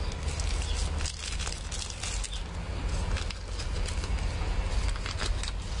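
Small plastic bag of fried garlic crinkling and rustling as it is shaken and tapped over bowls of laksa, in many short irregular crackles, over a steady low rumble.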